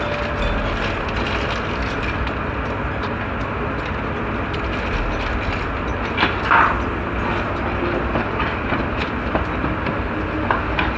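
Handling of phone packaging: plastic-wrapped earphones and a cardboard box insert rustling and knocking, with one louder rustle about two-thirds of the way through and a few sharp clicks near the end, over a steady background rumble.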